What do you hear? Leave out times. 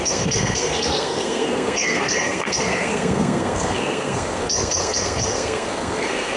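Small songbirds chirping and singing, with quick runs of short high notes repeating over and over.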